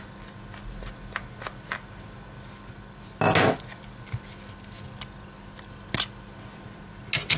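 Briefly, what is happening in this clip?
Small metal clicks and taps of a precision screwdriver and fingers working the screws and metal frame of a smartphone being taken apart.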